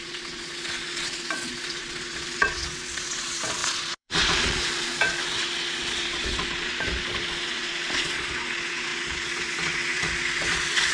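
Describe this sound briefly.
Zucchini and squash sizzling in coconut oil in a cast iron skillet, with a utensil clicking against the pan now and then as the vegetables are stirred.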